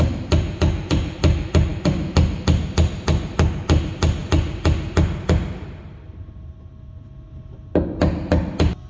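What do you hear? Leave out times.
Claw hammer striking a wooden block held against a hardwood strip, tapping the strip down into place.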